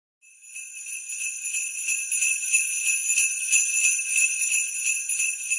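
Sleigh bells jingling in a steady shake, starting just under a second in and fading away near the end.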